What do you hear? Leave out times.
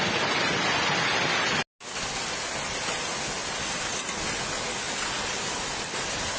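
A hailstorm: heavy rain mixed with hailstones pelting pavement and roofs, a dense, steady hiss of impacts.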